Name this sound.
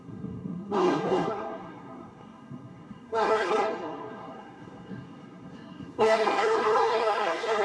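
train horn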